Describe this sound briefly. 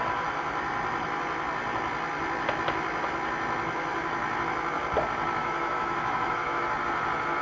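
KitchenAid Classic Plus stand mixer running steadily, its motor whirring as the beater works a thick cream cheese batter in the metal bowl. Two faint clicks come late on.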